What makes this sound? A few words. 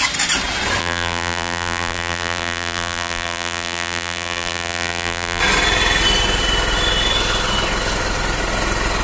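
motorcycle engine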